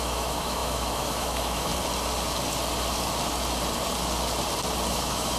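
Margarine melting and sizzling in a rectangular egg-roll pan over a low gas flame: a steady sizzle.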